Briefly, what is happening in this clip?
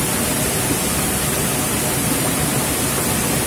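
Steady, unbroken hiss of rushing water from the boulder-strewn stream and waterfall.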